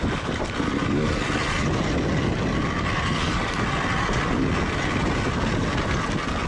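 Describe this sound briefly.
Surron Ultra Bee electric dirt bike being ridden along a rocky dirt trail, heard from the rider's camera: a loud, steady rush of drivetrain, tyres on dirt and rock, and wind on the microphone, with small knocks as the bike jolts over rocks.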